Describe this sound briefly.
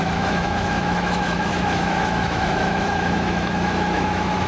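Rental racing kart's engine heard onboard at racing speed, its pitch slowly rising and falling as the kart accelerates and slows through the corners, over steady wind and tyre noise.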